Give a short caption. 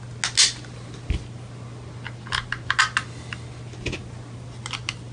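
Irregular light clicks and taps from handling the polymer clamshell halves of a Magpul AFG angled foregrip and fitting its small Allen screws.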